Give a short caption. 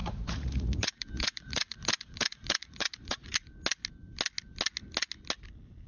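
Elite Force Glock 17 Gen 4 airsoft pistol firing.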